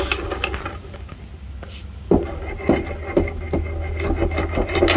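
Light clicks and rattles of cat treats knocking around inside an Outward Hound Wobble Bowl puzzle feeder's plastic maze as it is rocked and handled by hand, with two sharper clicks near the middle.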